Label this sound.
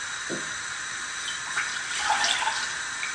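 gas stove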